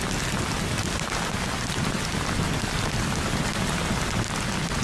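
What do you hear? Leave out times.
Steady rain ambience mixed with a crackling wood fireplace: an even hiss with scattered sharp pops.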